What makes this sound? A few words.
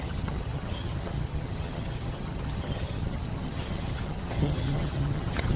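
insect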